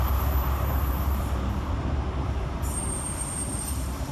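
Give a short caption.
CrossCountry HST arriving and slowing, led by a Class 43 power car with an MTU diesel engine.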